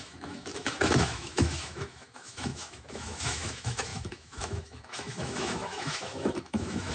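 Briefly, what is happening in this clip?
Small plastic fan humidifier and its packaging being handled: irregular clicks, knocks and rustles, with brief pauses.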